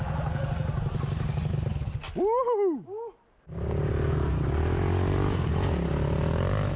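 Petrol enduro motorcycle engines running on the trail. About two and a half seconds in, the engine sound is broken by a short wavering up-and-down pitched sound and a brief drop-out before it resumes.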